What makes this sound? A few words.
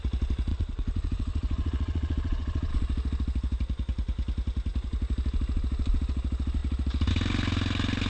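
ATV engine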